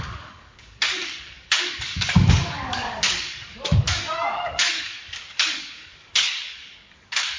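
Kendo sparring: a dozen or more sharp cracks of bamboo shinai striking armour and feet stamping on a wooden floor, spaced unevenly and echoing through the hall, with shouted kiai between some of them.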